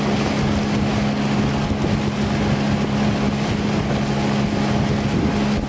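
Outboard motor of a small river boat running at a steady speed with an even drone, under a hiss of wind and water rushing past the hull.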